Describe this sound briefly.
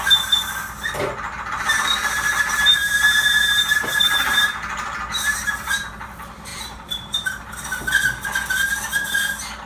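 High, thin squealing tones blown through a trumpet mouthpiece held to the lips: short squeaks and little pitch glides.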